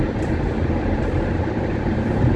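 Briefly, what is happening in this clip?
A car driving on a winding road, heard from inside the cabin: a steady low rumble of engine and tyre noise.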